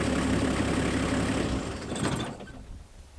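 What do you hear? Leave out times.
A safari game-drive vehicle's engine running steadily with a low hum.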